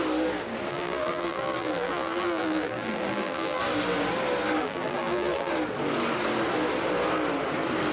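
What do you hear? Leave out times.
A pack of dirt late model race cars at racing speed, their V8 engines running hard. Several engine notes overlap, each rising and falling in pitch as the cars accelerate out of the corners and pass by.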